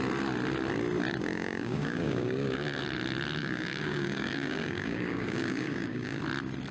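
Motocross dirt bike engines revving hard, the pitch rising and falling again and again as the throttle opens and closes.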